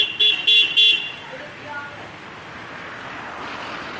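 A vehicle horn tooted four times in quick succession about a second into the clip, over steady street traffic noise.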